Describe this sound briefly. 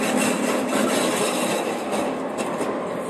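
WEG Regio-Shuttle diesel railcar passing close by. Its engine is heard coming near.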